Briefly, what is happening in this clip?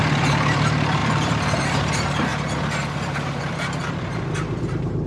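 Diesel engine of a Ram 3500 pickup running at low speed while the truck backs slowly into its spot.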